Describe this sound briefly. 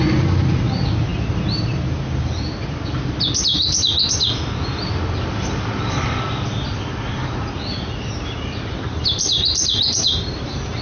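Cinereous tit (gelatik batu) singing.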